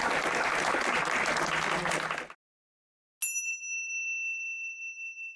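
Audience applause that cuts off abruptly. After a second of silence, a bell-like chime is struck once and rings out on one main tone, fading slowly with a slight waver.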